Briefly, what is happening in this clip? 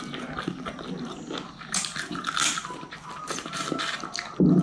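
Close-miked eating sounds: wet chewing with sharp mouth clicks, smacks and crunchy bites.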